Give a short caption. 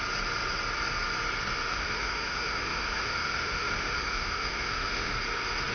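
Yanmar tractor running steadily at road speed, heard from inside its cab: an even engine and drivetrain drone with a steady high-pitched whine over it.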